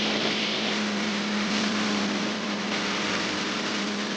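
Motorboat running at speed on its Yamaha 200 outboard: a steady engine drone under a loud, continuous rush of wind and water.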